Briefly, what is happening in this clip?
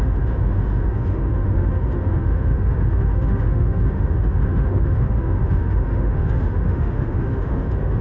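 Car driving on the road: a steady low rumble of road and engine noise.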